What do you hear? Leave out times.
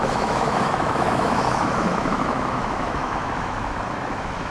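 Tram in motion: a steady rolling noise of wheels on rails and running gear.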